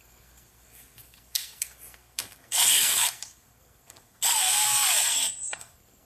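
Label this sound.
power drill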